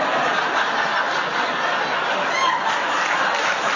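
Sitcom studio audience laughing, a long steady laugh.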